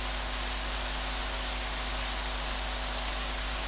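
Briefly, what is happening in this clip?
Steady static hiss with a low, constant hum underneath, unchanging throughout; no other sound stands out.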